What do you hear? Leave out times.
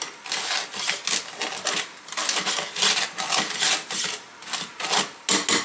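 Silicone spatula pushing flour through a fine-mesh wire sieve: quick, repeated scraping strokes of the spatula against the metal mesh.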